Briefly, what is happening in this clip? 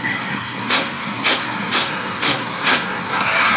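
Framing hammer driving nails by hand into wood framing.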